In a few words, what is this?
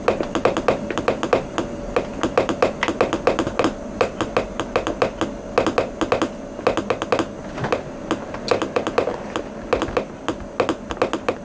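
clicking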